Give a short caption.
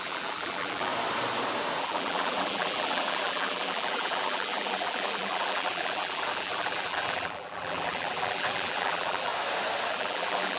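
Marx 1666 toy steam locomotive running on FasTrack: a steady mechanical rushing of its motor, gears and wheels on the track, dipping briefly a few times.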